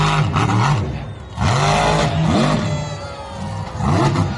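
Monster truck engine revving hard in repeated bursts, its pitch rising and falling with each blip of the throttle. It eases off about a second in, then revs up again, with another short burst near the end.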